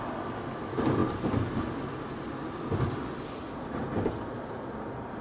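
Steady road and engine noise inside a moving car's cabin, with a few brief low thumps or rumbles.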